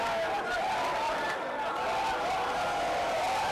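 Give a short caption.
A roomful of football players shouting and cheering together.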